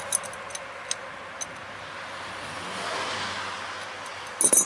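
Light clicks and taps of gloved hands working the cap and oil drain hose at the base of a standby generator, with a louder short clatter near the end, over steady background hiss.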